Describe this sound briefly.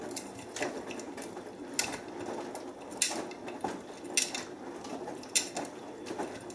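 Beko WMB81445L washing machine drum tumbling a wet load in the wash stage before heating: steady churning of laundry in the turning drum, with frequent sharp clicks.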